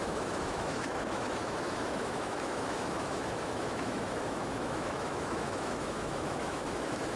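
Small waves breaking and washing in the shallow surf, a steady rush of water.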